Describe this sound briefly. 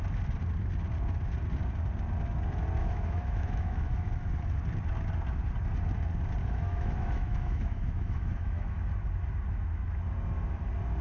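Car at speed on an autocross course, heard from a camera mounted low beside a wheel: a heavy, steady wind and road rumble over an engine note that rises and falls as the car accelerates and slows between cones.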